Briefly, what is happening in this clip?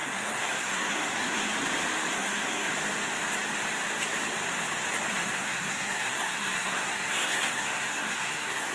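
Steady rushing of a small waterfall and stream, with a few light clicks now and then.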